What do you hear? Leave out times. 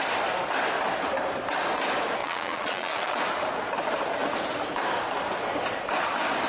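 Wooden Wing Chun training dummy (mook jong) being struck by hands and forearms: irregular wooden knocks and clacks of its arms and trunk, often in quick clusters, over steady background noise.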